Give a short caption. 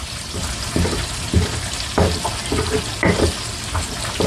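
Salsa being made: irregular sharp knocks and taps of kitchen utensils over a faint steady sizzle of frying.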